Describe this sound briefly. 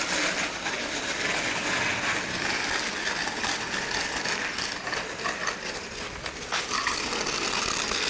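Small child's bicycle with training wheels rolling on asphalt.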